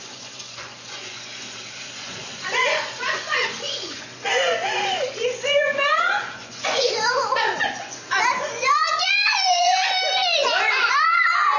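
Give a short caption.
Kitchen faucet running into a sink of dishes, a steady splashing, under children's high-pitched wordless voices and shouts that come and go.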